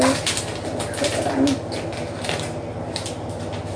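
Soft rustling and clicking of a small plastic packet being handled and opened, with a brief low hum from a child's voice about one and a half seconds in.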